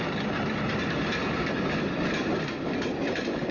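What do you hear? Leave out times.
PKP SM42 diesel-electric shunting locomotive pulling three flat wagons past at close range: the diesel engine running and the wheels clattering over the rails.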